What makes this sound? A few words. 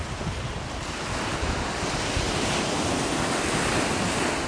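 wind and waves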